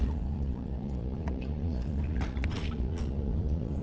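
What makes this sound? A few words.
tool handling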